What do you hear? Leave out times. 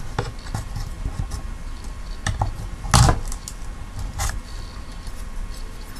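Small metal tool scraping, clicking and knocking against the plastic housing and parts of a portable radio as a glued-in antenna is pried loose. Scattered sharp clicks.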